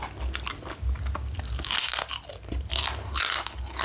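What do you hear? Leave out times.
Close-miked eating: steady wet chewing of a mouthful of rice, chicken and water spinach.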